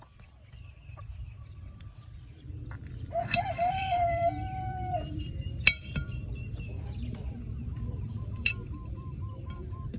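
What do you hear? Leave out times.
Sharp clicks of a steel kitchen knife striking a ceramic plate, several times, as a tomato is cut into wedges.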